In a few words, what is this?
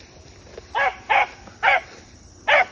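dog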